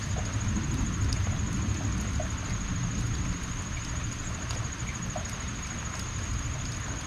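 Heavy rain falling steadily: an even hiss with scattered small drop ticks over a low rumble. A thin, steady high whine sounds throughout.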